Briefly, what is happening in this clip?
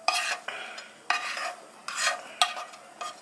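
Silicone spatula scraping cooked apple slices out of a frying pan, the soft slices sliding and dropping into a glass bowl of apples in their juice.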